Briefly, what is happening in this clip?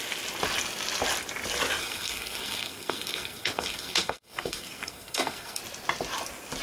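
Gnocchi in tomato sauce sizzling in a pan while being stirred, with the scrape and click of utensils against the pan.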